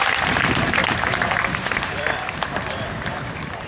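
Audience applause dying away into scattered claps, with faint crowd voices underneath.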